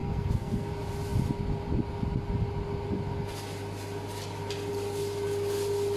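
Steady hum of a fan or air conditioning, with muffled rubbing and bumps in the first half, then light crinkling as disposable gloves are pulled on over the second half.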